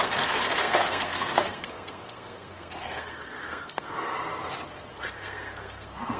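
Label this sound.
handling noise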